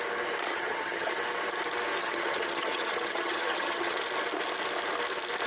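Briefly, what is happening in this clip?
Metal forks clicking and scraping against a plastic food container while shredding cooked chicken tenderloin.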